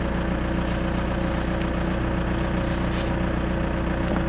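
Volkswagen 1.9 TDI four-cylinder turbodiesel idling steadily, heard from inside the car's cabin.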